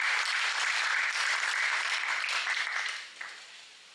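Audience applauding at the end of a talk, dying away a little over three seconds in.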